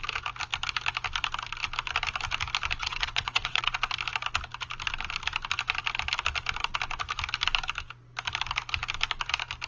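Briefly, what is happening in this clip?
Fast continuous typing on an Archon AK87 hot-swap mechanical keyboard fitted with Tealios V2 linear switches that are not yet lubricated. The keystrokes run as a dense clatter.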